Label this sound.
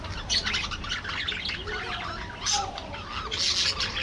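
budgie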